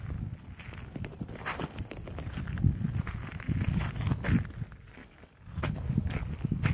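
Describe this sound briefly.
Footsteps on loose volcanic sand and gravel, an irregular run of short crunches with low rumbling handling or wind noise.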